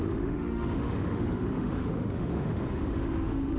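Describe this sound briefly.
Honda Transalp XL750's parallel-twin engine through a Mivv Dakar exhaust with an Arrow decat, pulling under way with the revs rising and falling.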